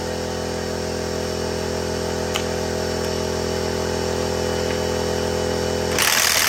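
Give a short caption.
An air compressor's motor runs with a steady drone that grows slowly louder.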